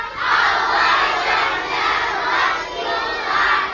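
A large crowd of children shouting together in repeated swells, many voices at once.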